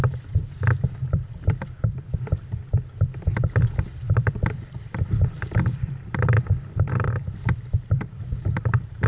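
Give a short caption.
Sit-on-top kayak moving through choppy sea: water slapping and splashing against the plastic hull in quick, irregular knocks over a steady low rumble.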